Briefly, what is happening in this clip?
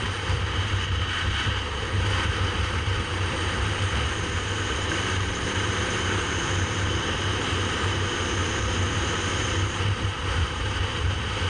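Motorcycle riding at road speed: its engine running steadily, under heavy wind rushing over the camera microphone.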